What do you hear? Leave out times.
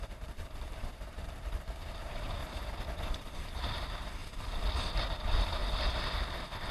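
Wind rumbling on the microphone.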